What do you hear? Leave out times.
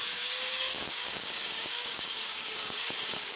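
Angle grinder with an abrasive flap disc grinding a steel rail anvil. The motor whines under load beneath a harsh, hissing grind.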